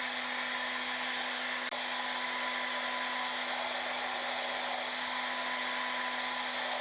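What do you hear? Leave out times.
Okuma GENOS M560-V vertical machining center's 15,000 rpm spindle running with a steady whine under an even hiss as an end mill takes a zero-stock surface-finishing pass over hardened S7 tool steel (56 Rc).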